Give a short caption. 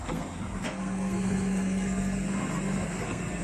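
Backhoe loader's diesel engine running hard and steady as the bucket pushes into a brick wall, with a few faint knocks.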